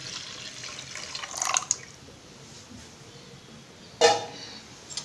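Water poured in a stream into liquid in a pan, splashing, which stops about one and a half seconds in. About three and a half seconds in comes a single sharp clink with a short ring.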